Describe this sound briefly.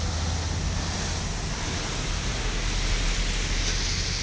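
Roadside traffic passing.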